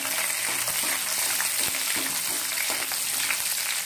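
Garlic cloves sizzling in hot oil with lentils and cumin seeds, stirred with a slotted metal spatula: a steady frying hiss full of small crackles.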